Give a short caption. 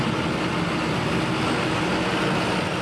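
Claas Jaguar 970 forage harvester's MAN V8 running steadily under full load while chopping maize, alongside a tractor's engine.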